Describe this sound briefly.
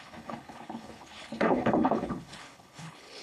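Australian Shepherd puppies play-growling in short bursts.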